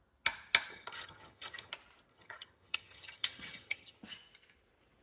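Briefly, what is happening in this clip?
Hand tools undoing a nut and bolt on a car engine: bursts of rasping clicks and scraping, with a few sharp metal clinks and knocks in between.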